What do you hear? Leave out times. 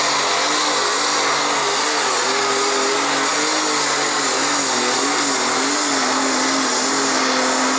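Methanol-fuelled, turbocharged super stock pulling tractor engine at full power under load, dragging the weight sled down the track on a full pull.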